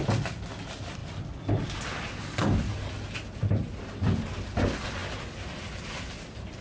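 Work and handling noises inside a van's metal body: a string of irregular knocks and bumps, the loudest about two seconds in, as a garbage bag is set up under the cut roof hole to catch metal shavings.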